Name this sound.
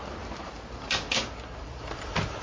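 handling knocks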